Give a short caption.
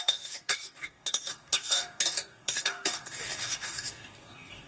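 Metal cutlery clinking and scraping against dishes.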